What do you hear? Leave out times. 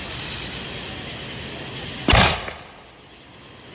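Consumer aerial firework, a green peony with red palm shell.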